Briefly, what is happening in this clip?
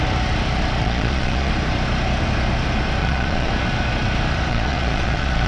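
Portable generator's small gasoline engine running steadily and loudly, close up, at an even pitch and level throughout.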